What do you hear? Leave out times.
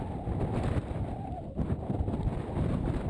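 Strong wind of about 30–40 mph buffeting a bow-mounted camera's microphone on a moving skiff, heard as a loud, constantly gusting rumble over the boat's running noise on choppy water.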